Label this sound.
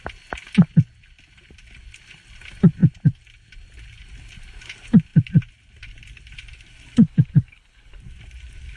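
diver noises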